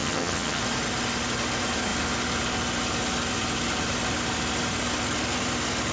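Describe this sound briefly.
Packard Merlin V-1650-7 V12 engine and propeller of a P-51D Mustang running steadily at flight power, heard from inside the cockpit in aerobatic flight.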